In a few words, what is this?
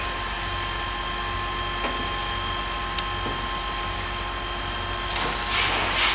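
fire hose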